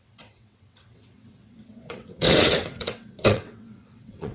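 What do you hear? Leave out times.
Brunsviga pinwheel mechanical calculator: its setting levers click through their detents as numbers are dialled into the drum, giving irregular runs of small metal clicks.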